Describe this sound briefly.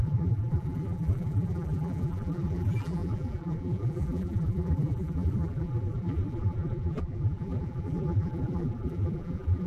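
Inside the cabin of a Boeing 787-9 at takeoff power during liftoff and initial climb: a loud, steady low rumble of the engines and rushing air, with a thin steady whine above it.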